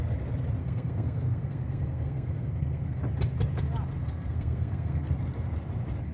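Boat engine idling with a steady low rumble, with a few sharp knocks about halfway through.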